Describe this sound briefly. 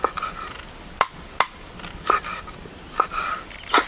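Large knife slicing raw ginger into strips on a wooden cutting board: sharp, irregular knocks of the blade hitting the board, about nine of them.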